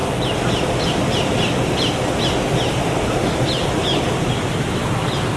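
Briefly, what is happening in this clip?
Steady rush of flowing river water.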